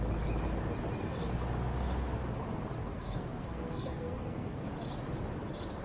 Αντίκα, Ξάνθη, Ελλάδα - Metropolitan Square/ Πλατεία Μητρόπολης- 13:45
Light traffic, birds singing, person talking distant.